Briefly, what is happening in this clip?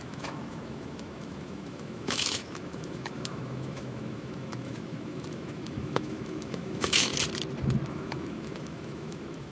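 Plastic piping bag crinkling in three short bursts as it is squeezed to pipe cream petals through a metal tip.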